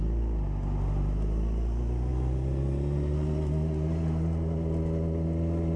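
Suzuki Hayabusa's inline-four engine pulling under acceleration, its pitch climbing steadily over a few seconds and then holding.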